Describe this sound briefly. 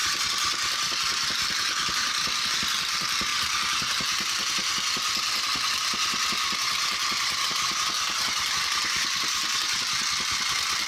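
Battery-operated flying bald eagle toy running: its small motor and repaired gear train clatter steadily as the wings flap.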